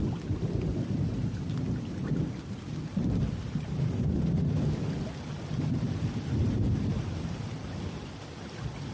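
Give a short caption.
Rain hiss.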